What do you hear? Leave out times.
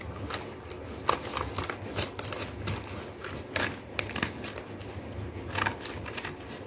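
Scissors snipping through a thick folded stack of newspaper in many short, irregular cuts, with the paper rustling and crinkling as it is turned and handled.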